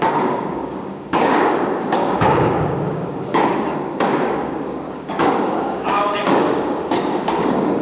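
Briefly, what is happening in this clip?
Tennis balls being struck by rackets and bouncing on the court, a string of sharp pops that ring in the echo of a large indoor hall.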